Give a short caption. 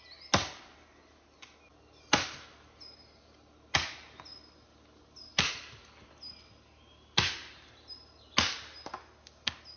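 An axe splits dry wood into kindling on a chopping stump.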